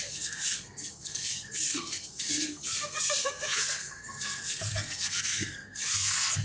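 Dry sand and sandy clumps crumbling in hands and pouring back onto a sand pile: a repeated gritty hiss of falling grains, with a longer, louder pour near the end.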